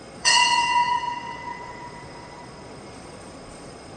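Altar bell struck once about half a second in, a bright ring that fades away over about two seconds; it marks the elevation of the consecrated host at Mass.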